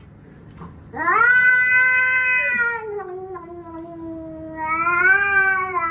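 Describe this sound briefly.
A cat yowling as a hand reaches over to pet it, in long drawn-out calls that rise and fall in pitch.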